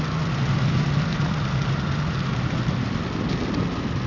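Steady rush of wind over the microphone as a paramotor glides with its engine shut off, with a low, even drone underneath.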